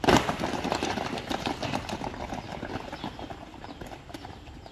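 Drill boots of a marching squad striking asphalt: a loud unison stamp about a quarter second in, then a dense patter of many footfalls slightly out of step that grows gradually quieter.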